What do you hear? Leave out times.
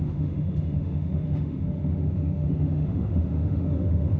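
Israel Railways passenger train running along the track, heard from inside the carriage: a steady low rumble with occasional faint ticks and rattles.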